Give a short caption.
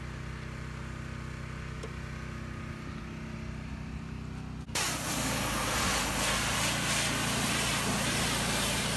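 A pressure washer's small engine runs steadily.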